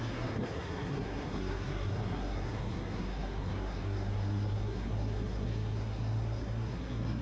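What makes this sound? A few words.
diesel train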